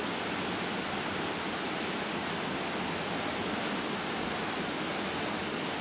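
Steady rushing noise of an indoor competition swimming-pool hall: an even hiss with no distinct events.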